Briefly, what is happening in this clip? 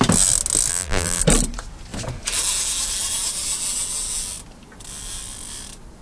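Several knocks and clicks as a fishing rod is handled.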